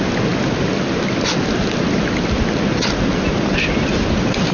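Steady hiss of a small trickle of water running through grass, with a few short clicks, more of them near the end.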